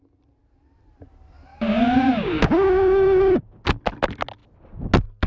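FPV quadcopter's motors whining loudly, dipping in pitch and then holding a steady pitch for about two seconds before cutting off. This is followed by a quick run of sharp knocks and thuds as the drone crashes through branches to the ground.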